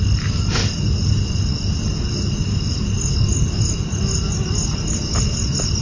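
Crickets chirping: several steady high trills and a higher pulsing chirp, over a low background rumble.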